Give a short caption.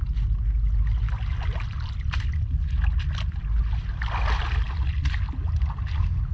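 Shallow water trickling and splashing, with scattered small splashes and clicks coming and going over a steady low rumble.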